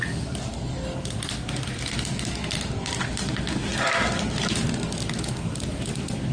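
Protective plastic film being peeled slowly off the clear visor of an LS2 Verso helmet: a run of faint crackles and ticks, with a brief louder rasp about three and a half seconds in.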